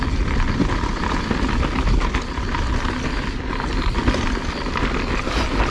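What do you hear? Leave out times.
Mountain bike rolling fast down a dirt singletrack: wind buffeting the camera's microphone, with tyres crunching over dirt and gravel and the bike rattling over bumps.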